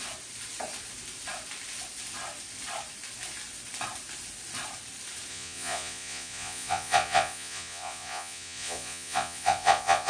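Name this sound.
frying pan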